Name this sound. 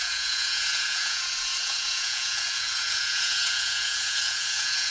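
electric shaver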